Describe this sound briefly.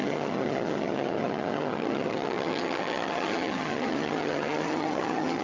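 A field of winged dirt-track sprint cars' V8 engines running together, several engine notes weaving up and down in pitch as the cars circle the oval.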